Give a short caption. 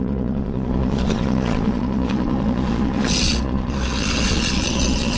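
Small skiff's outboard motor running at a steady speed, with a few light clicks from the reel and lure being handled.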